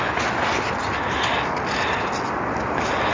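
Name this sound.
footsteps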